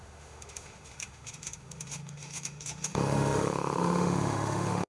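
A Honda Scoopy FI scooter's single-cylinder engine runs with its rear wheel spinning on the stand, with light rattling ticks. About three seconds in it revs up sharply and holds much louder, then cuts off abruptly a little after five seconds. Its CVT is fitted with Vario 150 rollers.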